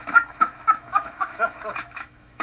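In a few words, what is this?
laughter, gunshots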